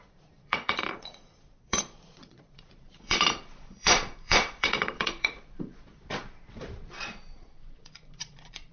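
Blacksmith's hand hammer striking a small hot steel flat-bar lug on an anvil: sharp, ringing metal-on-metal blows at irregular intervals, the loudest around four seconds in, followed by lighter clinks of iron and tongs being handled.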